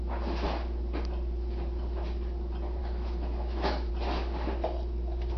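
Ansonia Regulator 'A' pendulum wall clock ticking steadily, with a few louder soft knocks about half a second in and again around three and a half to four and a half seconds in.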